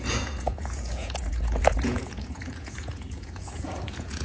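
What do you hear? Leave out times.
Shih Tzu puppies eating from small ceramic bowls: faint chewing and a run of small clicks.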